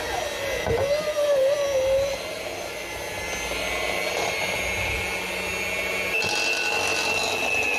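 Russell Hobbs electric hand mixer running with its beaters in thick chocolate cake batter, a steady motor whir. About six and a half seconds in it gets louder, with a higher whine on top.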